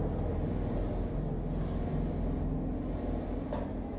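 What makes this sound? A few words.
machine rumble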